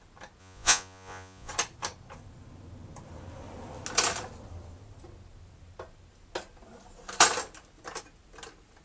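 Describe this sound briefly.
Sharp metallic clicks and knocks from a chop saw's vise being worked by hand and a metal plate being set in it; the saw motor is not running.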